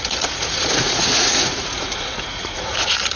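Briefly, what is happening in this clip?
Knife cutting at a deer's neck to take off the head, with crackling and rustling of hide and dry leaves.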